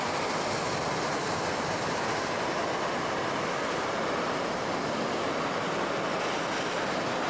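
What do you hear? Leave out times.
Sea surf breaking and washing over a rocky shoreline: a steady rush of waves.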